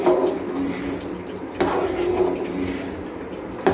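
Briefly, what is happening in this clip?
Steel ladle stirring a runny, ghee-rich gram-flour and sugar-syrup batter (Mysore pak) in a metal pan.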